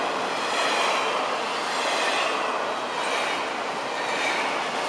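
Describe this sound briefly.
Double-stack intermodal well cars of a Florida East Coast freight train rolling past close by.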